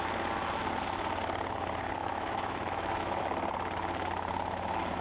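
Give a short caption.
Robinson R22 Beta II helicopter, its four-cylinder Lycoming piston engine and two-blade rotor running at take-off power as it lifts off into a low hover. A steady drone.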